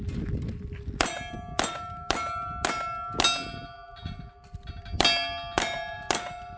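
Revolver shots hitting steel plate targets, each shot followed by the plate's ringing clang. Five shots come about half a second apart starting about a second in, then after a short pause four more at the same pace near the end.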